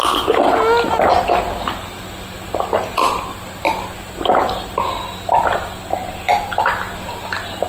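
Close-miked gulping and swallowing of water from a glass: a long run of gulps, about one to two a second, with wet gurgles in the throat.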